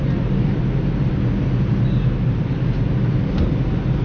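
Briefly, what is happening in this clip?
New York City Subway train running between stations, heard from inside the car: a steady loud rumble with scattered faint clicks from the wheels and track.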